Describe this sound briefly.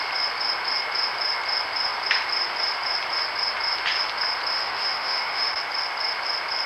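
Night insects chirping.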